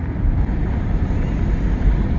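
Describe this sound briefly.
Outdoor ambience: wind buffeting the microphone over a steady background rumble.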